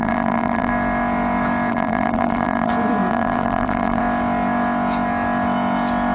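Steady mechanical hum of an LCD screen separator machine's vacuum pump running to hold the phone screen on the heated plate, with a few faint clicks.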